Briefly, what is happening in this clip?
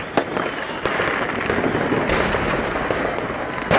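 Fireworks going off: a dense, continuous crackle of sharp pops and bangs.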